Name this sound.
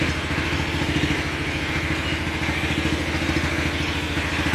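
boat engine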